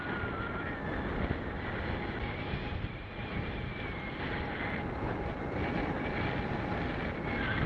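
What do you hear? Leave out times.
Wind rushing over the camera microphone as a paraglider flies in a crosswind, with a thin, wavering high whistle over a steady rush.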